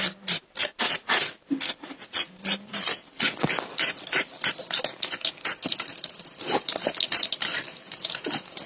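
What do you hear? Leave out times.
Small shallot being sliced with a curved hand-held blade.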